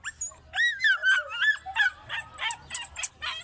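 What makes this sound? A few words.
dog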